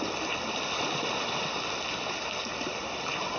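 Water rushing and lapping along a moving boat's hull: a steady hiss with scattered faint splashes. A faint steady high whine runs underneath.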